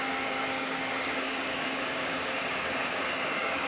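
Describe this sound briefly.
Robot vacuum cleaner running over a rug, a steady hum of its motor and brushes.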